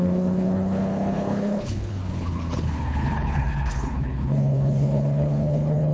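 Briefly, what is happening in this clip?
BMW E36 M3's straight-six engine under hard track driving, heard from inside the cabin.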